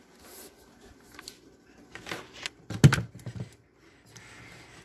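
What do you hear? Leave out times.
Handling and rustling noises as a phone camera is carried and things are moved at a kitchen counter.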